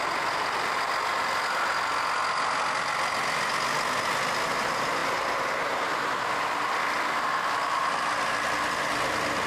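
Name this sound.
diesel train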